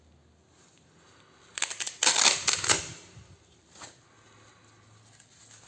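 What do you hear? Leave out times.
Hook-and-loop (Velcro) fastener on the cuff of a Sanitas SBC 26 wrist blood pressure monitor being ripped open.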